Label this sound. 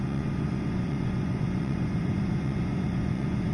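truck engine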